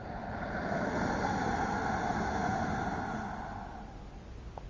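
Ujjayi breath: one long, slow inhale drawn in with the mouth closed through a slightly constricted throat, a steady breathy hiss like a wave coming in. It swells over the first second and fades out about four seconds in.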